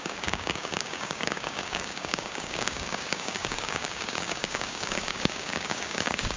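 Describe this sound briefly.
Steady rain pattering, with many individual drops ticking close by.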